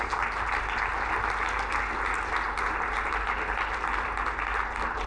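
Audience applauding, a steady patter of many hands clapping that stops near the end.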